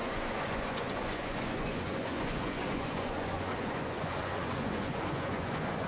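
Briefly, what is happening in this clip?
Miniature park railway heard from an open carriage: the steady rumble and clickety-clack of its wheels running on the narrow-gauge track.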